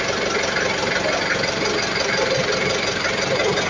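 Truck engine idling steadily.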